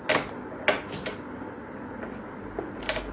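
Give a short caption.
Irregular light clicks and taps of plastic parts being handled, the casing and pieces of an opened rechargeable fan knocked and shifted by hand.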